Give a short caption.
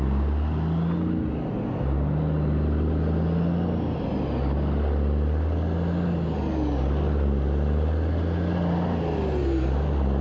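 Caterpillar C15 ACERT inline-six diesel truck engine on 8-inch straight-piped stacks, revved up and let back down several times.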